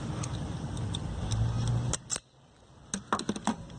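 Sharp clicks and snips of hand tools on electrical wire, about six in the second half, with the sound cutting out briefly among them.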